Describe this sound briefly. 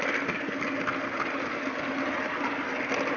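TT-scale model train rolling along the track, heard from a camera riding on one of its wagons: a steady running rumble and hum with a few sharp clicks scattered through.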